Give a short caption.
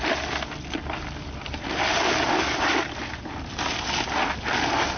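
A bucketful of mud-coated rough horn snail shells clattering and crunching as it is handled and poured into a woven sack: rushes of rattling with many sharp clicks.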